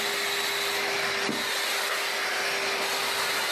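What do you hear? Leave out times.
Henry Wash carpet washer's vacuum motor running steadily with a constant whine, its floor tool sucking water back out of a wet rug. The sound dips briefly a couple of times.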